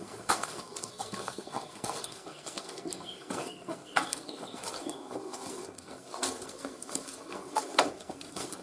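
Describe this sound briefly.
Footsteps on the sandy stone floor of a narrow rock-cut passage.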